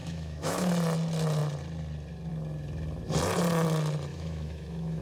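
Ram 1500's Hemi V8 exhaust revved three times from idle, each rev rising and then cut short by the engine's built-in rev limit, dropping back to idle in between.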